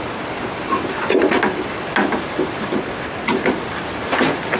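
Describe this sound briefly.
Scattered light clicks and taps, about eight at irregular intervals, from hands handling the opened vibration massage plate's plastic housing and metal motor frame.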